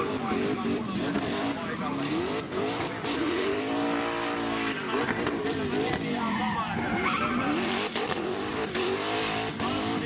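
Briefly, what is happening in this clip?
Turbocharged V8 in a BMW E91 touring revving hard during a burnout, the revs swinging up and down again and again while the rear tyres spin and squeal.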